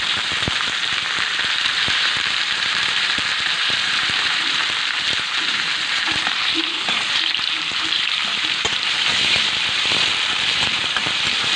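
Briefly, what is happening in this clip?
Chopped tomatoes sizzling in hot oil in a steel kadhai, with dense crackling.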